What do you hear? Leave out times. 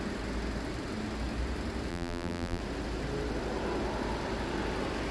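Fuel dispenser running steadily as diesel is pumped into a car's tank: a constant low hum and whir.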